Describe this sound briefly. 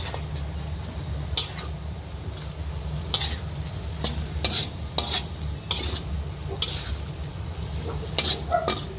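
Food sizzling as it fries in a pan while a spatula stirs it, scraping and clicking against the pan many times, with a steady low hum underneath.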